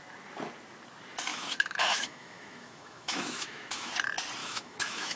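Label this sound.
spray can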